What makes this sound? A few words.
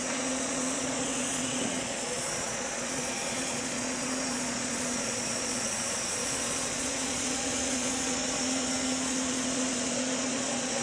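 CNC router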